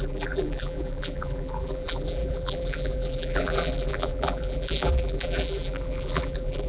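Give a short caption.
Chewing of raw lettuce leaves, with irregular crisp crunches and wet mouth clicks. A faint steady hum runs underneath.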